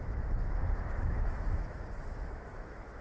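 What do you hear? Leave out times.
Gusty wind buffeting the outdoor nest-cam microphone in a snowstorm.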